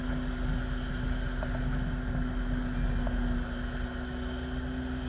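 Steady engine drone on an airport apron: a constant low hum with rumble and wind on the microphone, from the airliner's engines and the ground tug nearby.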